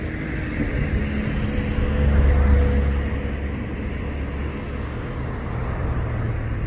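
A motor vehicle engine running nearby, a low hum with a few steady tones that swells to its loudest about two seconds in and then eases off.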